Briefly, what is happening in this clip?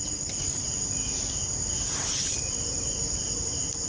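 Crickets and other night insects calling.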